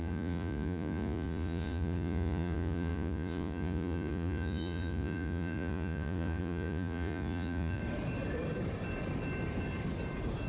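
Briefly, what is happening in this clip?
Freight train cars of a CN mixed freight rolling past close by: a loud, steady rumble of wheels on rail with many small clicks, and a steady high ringing tone above it.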